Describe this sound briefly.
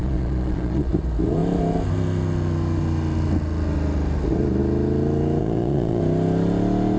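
2015 Yamaha R1's crossplane inline-four engine under way, its pitch rising and falling as the rider accelerates and eases off.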